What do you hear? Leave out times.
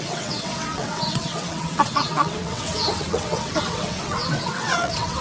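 Chickens clucking, with many short calls overlapping throughout.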